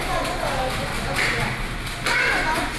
Jing'an Station, New taipei City - Soundwalk
from Hall MRT to MRT platform, Waiting for the train, Sony PCM D50 + Soundman OKM II
板橋區 (Banqiao), 新北市 (New Taipei City), 中華民國